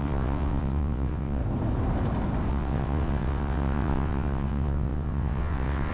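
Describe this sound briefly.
Road and wind noise from a moving car, a steady low rumble.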